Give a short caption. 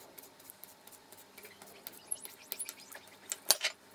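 Scattered small clicks and taps of kitchen prep work: a knife clinking inside a glass jar of peperoni, tapping on a thin plastic cutting board, and garlic cloves being handled and peeled.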